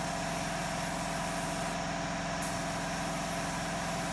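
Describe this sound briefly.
DeVilbiss SRi Pro Lite spray gun hissing as leather paint is sprayed in repeated passes, the hiss cutting out briefly each time the trigger is let off.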